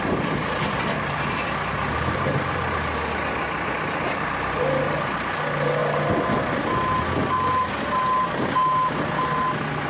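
Forklift engine running steadily; about two-thirds of the way in, its reversing beeper starts, beeping about twice a second as the forklift backs up.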